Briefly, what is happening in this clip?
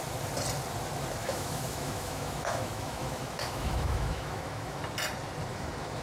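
Sliced onions sizzling in oil in a wok while a long-handled metal spoon stirs them, clinking and scraping against the pan several times.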